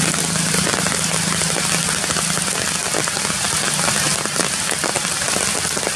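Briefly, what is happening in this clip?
Steady rain falling on forest foliage, a dense patter of drops on leaves.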